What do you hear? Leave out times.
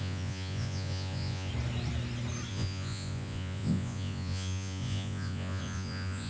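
Worn ceiling fan running with a steady low motor hum and a few scattered, irregular clicks. Birds chirp throughout.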